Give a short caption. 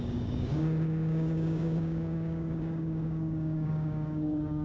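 Motor and propeller of an F3A Explorer aerobatic model airplane, heard close up from its onboard camera: a steady pitched hum with a rush of air, its note stepping up and down with throttle changes.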